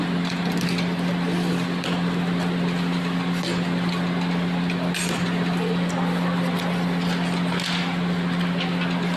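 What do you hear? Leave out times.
Cardboard box being torn open by hand, with a few sharp cracks of cardboard and tape as the sealed flaps come apart. A steady machine hum runs underneath.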